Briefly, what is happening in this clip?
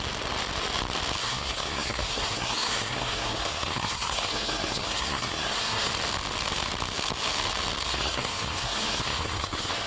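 Electric arc welding on a vertical joint: the arc crackles and sizzles steadily without a break.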